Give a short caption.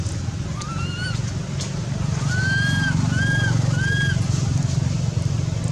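A steady low motor-like drone runs underneath short, high, squeaky arched calls.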